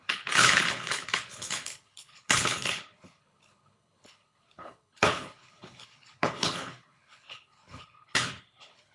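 Drawing pencils, paper blending stumps and other art tools being dropped and set down on a board, clattering in a series of separate bursts a second or two apart, the longest near the start.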